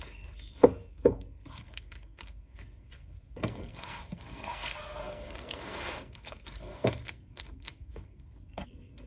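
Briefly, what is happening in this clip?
Paperback manga volumes being handled on a shelf: irregular knocks as books are set down and pushed against the shelf and each other.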